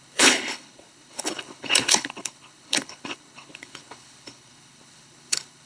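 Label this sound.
rifle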